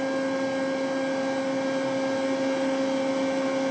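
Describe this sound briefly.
TOS Hostivar BUB 50 universal cylindrical grinder running.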